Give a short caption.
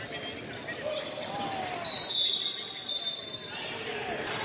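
Basketball being dribbled on a hardwood gym floor during a game, with a few short high squeaks and indistinct shouts and chatter from players and spectators echoing in the large hall.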